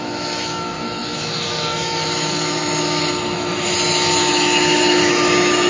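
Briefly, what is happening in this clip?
AXYZ 4012 CNC router running: a steady multi-tone machine whine from the spindle and drives, with a hiss from the bit cutting a white sheet that swells louder in a few stretches.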